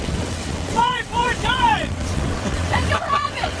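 Wind buffeting the microphone over the steady low hum of a pontoon boat's outboard motor under way. About a second in come three short, high-pitched shouted calls from people on board, and more voices near three seconds.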